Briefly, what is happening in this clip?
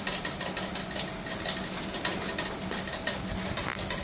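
Pet rats digging and scrabbling through wood-shaving bedding: a steady crackly patter of rustling shavings.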